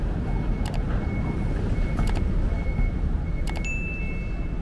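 Urban street ambience: a steady low rumble of traffic, with three sharp metallic clinks and a faint high ringing tone that grows brighter near the end.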